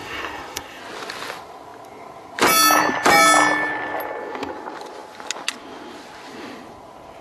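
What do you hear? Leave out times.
Sig Sauer P6 (P225) 9mm pistol firing seven shots in three strings.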